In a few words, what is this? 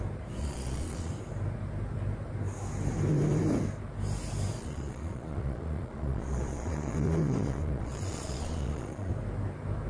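snoring person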